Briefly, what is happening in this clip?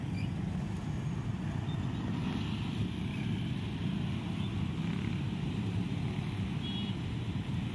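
Motorcycle and car traffic: many small engines running at once as the vehicles move off and cross, a steady low rumble.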